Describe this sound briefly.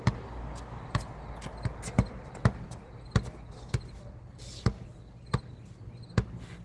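Basketball dribbled on a concrete court.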